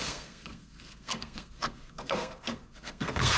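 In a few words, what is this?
hand plane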